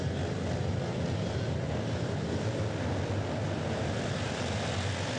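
Massed engines of a full grid of classic twinshock scramble motorcycles, revving together and pulling away from the start line as one dense, steady drone.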